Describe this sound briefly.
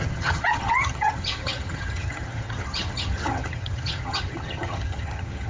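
A dog eating from a metal pot, making faint scattered clicks and chewing sounds.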